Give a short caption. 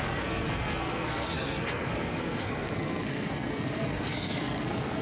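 Steady drone of town motor traffic, three-wheeled motorcycle taxis running on the street, with a couple of faint high chirps.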